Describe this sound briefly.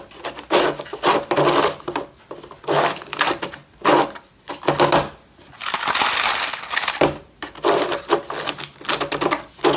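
Laser-cut plywood gacha dispenser being worked by hand: the turning knob and wooden mechanism give many sharp clicks and rattles, mixed with crinkling of plastic candy wrappers as packets drop and are pulled from the chute.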